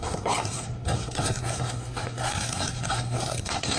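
Scissors snipping through a printed paper collage sheet, a run of irregular cuts with paper rustling, two sharper snips near the end.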